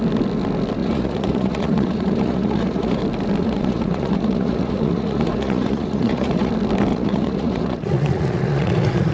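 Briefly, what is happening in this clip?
Steady noise from riding a road bicycle, tyre roar and rushing air with a low hum.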